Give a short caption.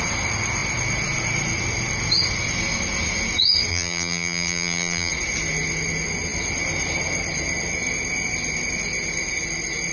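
Crickets chirping in a continuous, fast-pulsing night chorus. A few short rising chirps cut through it.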